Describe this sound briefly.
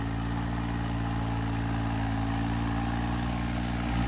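Diesel engines of a Swaraj 735 and a John Deere 5050D tractor running hard under load, pulling against each other in a tug-of-war.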